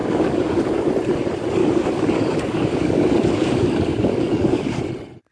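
Steady rush of wind on the microphone mixed with motorcycle engine noise while riding along a dirt track. It cuts off abruptly near the end.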